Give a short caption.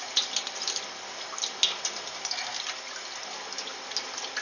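A thin stream of tap water running steadily and splashing over gloved hands and a snake, with many small irregular drips and splashes.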